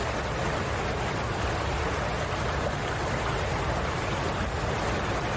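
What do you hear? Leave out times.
Fast muddy floodwater rushing past in a loud, steady torrent of noise.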